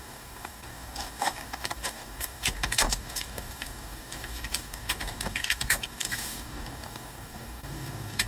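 Plastic multi-pin wiring-harness connectors and bundled wires handled and pushed into the back of a car radio module: scattered light clicks and rattles, with a few sharper clicks about two and a half and five and a half seconds in and at the end, as the connectors seat.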